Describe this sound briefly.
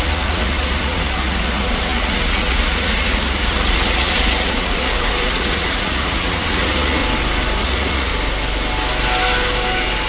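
Airbus Helicopters AS365 Dauphin running on the ground with its main rotor turning as it taxis: a steady low rotor hum under a steady turbine whine.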